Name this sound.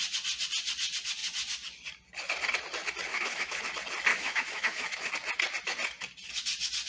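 hand tool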